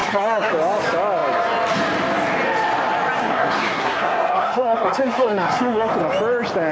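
People talking in an ice hockey arena, with several voices overlapping, and a few sharp knocks scattered through.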